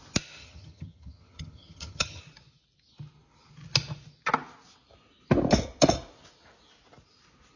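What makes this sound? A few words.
hoof knife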